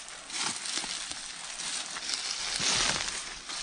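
Footsteps crunching through dry leaves on the forest floor, irregular and loudest about three seconds in.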